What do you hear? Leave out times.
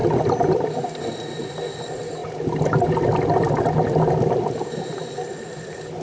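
Scuba breathing through a regulator underwater: a short hiss on each inhale.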